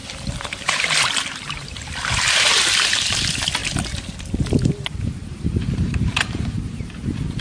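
Close handling of a plastic basket and wire fan-guard fish trap: rustling and scraping, with a few sharp clicks late on.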